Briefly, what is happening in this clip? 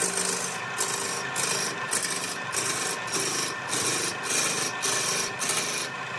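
Wood lathe running, with a turning tool scraping and rasping against the spinning wood.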